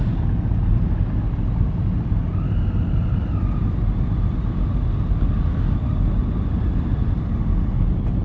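Many motorcycle engines idling together in a steady low rumble, with a brief higher note rising and falling about two and a half seconds in.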